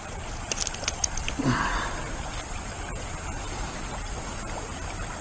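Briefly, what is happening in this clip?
Shallow creek water running and trickling over rocks, a steady wash.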